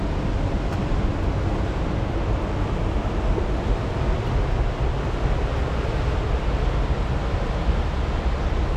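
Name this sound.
river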